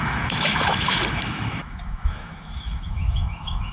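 A small largemouth bass tossed back into the pond hits the water with one sharp splash about half a second in. After a cut, low wind rumble on the microphone, with faint short chirps repeating several times.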